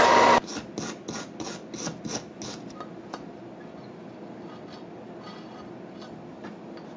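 Bench belt sander grinding the end off a steel scope-base screw to shorten it, stopping abruptly about half a second in. Then a couple of seconds of short scraping strokes, about four a second, fading into light handling of metal parts.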